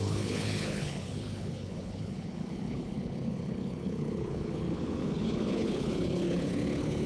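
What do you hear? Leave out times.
Road traffic: steady engine and tyre noise from vehicles.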